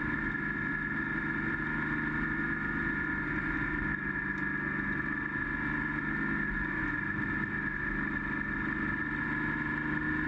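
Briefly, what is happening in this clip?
Porsche Spec Boxster race car's flat-six engine heard from inside the cockpit, running hard on a wet track, its pitch rising and falling with speed and gear changes.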